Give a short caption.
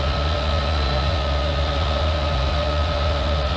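Syma X8HG quadcopter's motors and propellers whining steadily in flight, heard from a camera mounted on the drone, with a steady low rumble underneath.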